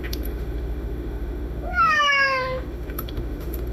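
A house cat meowing once, about two seconds in: a single call under a second long that falls in pitch.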